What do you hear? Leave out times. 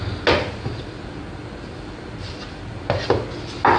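Metal rolling pin rolling out paratha dough on a silicone mat.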